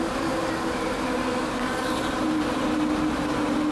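Honeybees buzzing at the entrance of a hive: a steady hum with several slightly wavering pitches layered in it.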